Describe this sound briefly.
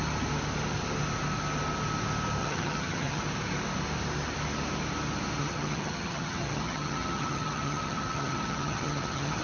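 A Flottweg Z5E-4/444 Tricanter three-phase decanter centrifuge running at speed: a loud, steady machine hum and rush, with a high whine that comes and goes.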